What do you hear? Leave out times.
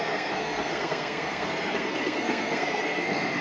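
Container freight train hauled by an EF210 electric locomotive rolling past: a steady loud rumble and rattle of wagon wheels on the rails.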